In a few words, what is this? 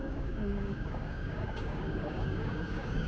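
siren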